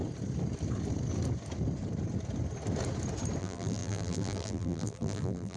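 Motorcycle ridden over a rough, rocky dirt track: an uneven low rumble of engine and wind buffeting on the microphone, broken by several sharp knocks and rattles as the bike jolts over the ground.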